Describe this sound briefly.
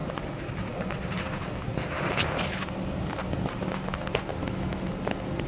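A cat eating wet canned food: faint, irregular chewing clicks and smacks over a steady low hum.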